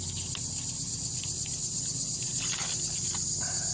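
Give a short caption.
A steady, high-pitched chorus of insects, cricket-like, with a fine, even pulse, over a low steady hum.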